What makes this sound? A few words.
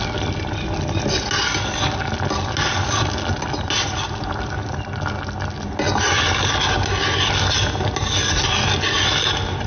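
stirring pan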